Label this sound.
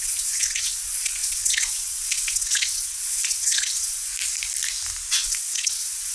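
massage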